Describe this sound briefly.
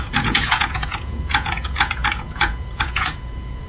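Computer keyboard being typed on.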